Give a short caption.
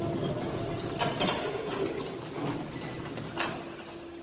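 Demarec hydraulic demolition shear on an excavator crushing a reinforced-concrete slab: the machine runs with a steady whine. Several sharp cracks and crumbling falls of breaking concrete.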